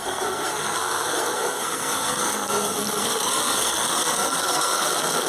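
H0-scale model diesel locomotive running past on the track. Its electric motor hums and its wheels rattle on the rails, getting louder as it nears and loudest about three and a half to four and a half seconds in as it passes close by.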